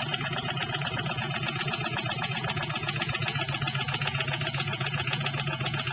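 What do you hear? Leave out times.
Model Stirling hot-air engine running fast.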